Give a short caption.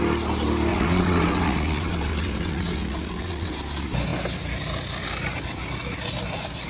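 Water spraying from a garden hose onto a soaped-up motorcycle, a steady hiss.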